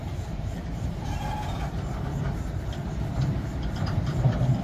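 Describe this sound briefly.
Empty bauxite ore wagons rolling past on steel rails: a steady low rumble with wheel clatter and a few short high wheel squeals.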